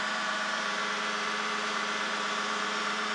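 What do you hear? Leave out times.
Challenger II ultralight's fan-cooled two-stroke engine and propeller running steadily at climb power: a constant, unchanging drone with a rush of air.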